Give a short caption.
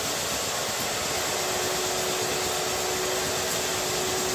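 Hilti diamond core drill on a rig stand running steadily as its 180 mm core bit is fed into a wall: an even motor whine over a grinding hiss, with faint tones that come and go.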